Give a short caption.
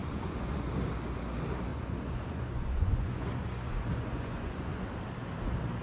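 Ocean surf washing and breaking on the shore, with wind on the microphone.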